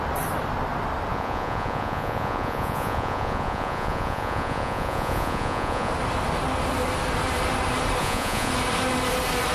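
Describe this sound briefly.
NJ Transit electric locomotive approaching and drawing into the station, a steady rumble of rail noise throughout.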